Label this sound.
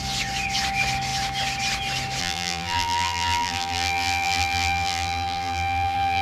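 hands rubbing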